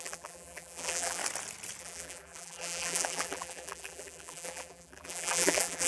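A thin plastic sandwich bag crinkling as breath is blown into it and squeezed back out, with soft hissing stretches of breath. The crinkling grows louder near the end as the bag is handled.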